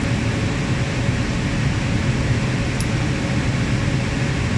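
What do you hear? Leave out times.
Steady machine-room noise of cooling fans and air conditioning: an even whir with a low hum and a faint steady tone, with a few faint, scattered ticks.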